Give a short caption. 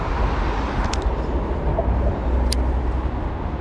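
Steady road traffic noise with a low rumble.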